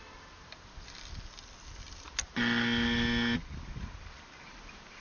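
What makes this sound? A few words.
horn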